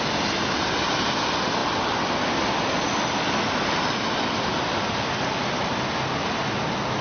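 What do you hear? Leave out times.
Steady rain falling on shallow pools, mixed with trickling water, making an even hiss.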